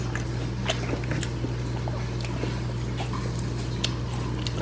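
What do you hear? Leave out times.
A person biting and chewing food, with scattered irregular clicks and smacks over a steady low hum.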